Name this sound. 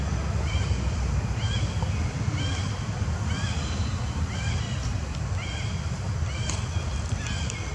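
animal call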